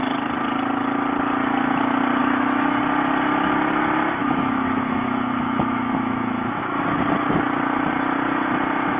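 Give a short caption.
Motorcycle engine running at low road speed, its note stepping up and down several times with throttle changes, over steady road and wind noise.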